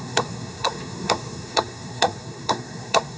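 Steady, evenly spaced ticking, about two ticks a second, like a clock.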